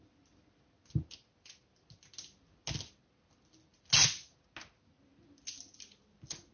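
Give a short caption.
Round-nose pliers working the spot-welded metal connection strips off cylindrical 18650 lithium-ion cells: irregular sharp metallic clicks, snaps and short scrapes. Now and then a cell or a scrap of strip clinks down on the table.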